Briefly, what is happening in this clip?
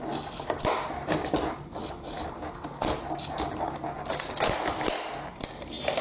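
Hard plastic parts of a toy telehandler being handled as the body is unclipped and lifted off its chassis: several sharp clicks and knocks, with scuffling handling noise between them.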